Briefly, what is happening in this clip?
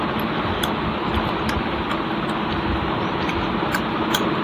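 Eating sounds by hand from a steel plate: scattered small soft clicks of fingers working rice and curry and of chewing, over a steady background hiss with a faint hum.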